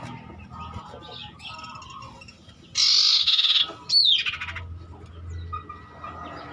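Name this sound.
iora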